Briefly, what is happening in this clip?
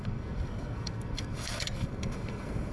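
Nylon strap webbing being threaded and pulled through a metal bracket, with scattered clinks and clicks of the metal buckle and stainless D-rings.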